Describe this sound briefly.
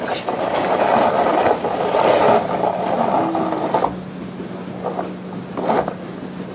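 Plastic toy police jeep's metal gear mechanism whirring and ratcheting in uneven strokes as the toy is worked along the floor under a hand.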